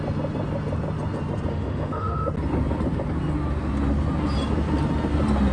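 Komatsu D20P crawler bulldozer's diesel engine running with a dense, fast clatter from the tracks and blade work, growing a little louder after about three seconds. A single short high beep sounds a little over two seconds in.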